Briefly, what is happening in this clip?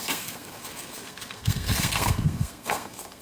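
Old paper documents being handled: sheets crinkling and rustling in irregular short strokes as a folded newsletter is turned and a paper certificate picked up.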